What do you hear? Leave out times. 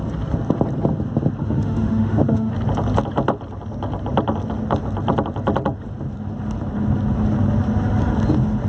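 Engine and road noise from inside a moving vehicle, with wind noise and frequent short knocks and rattles over the road surface.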